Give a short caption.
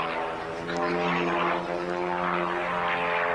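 Single-engine propeller aircraft flying aerobatics, its engine drone holding steady while the pitch shifts up and down as it climbs and turns.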